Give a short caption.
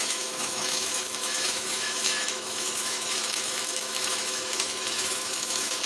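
Stick (MMA) welding arc from a DEKO 200 inverter welder: an electrode burning in a steady, crackling hiss.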